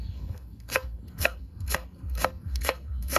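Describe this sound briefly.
Kitchen knife chopping green onions and red chili peppers on a wooden cutting board.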